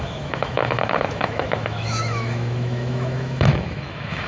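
Fireworks: aerial shells burst in a rapid run of crackling pops, then a single loud boom from a shell bursting about three and a half seconds in. A low steady hum runs underneath.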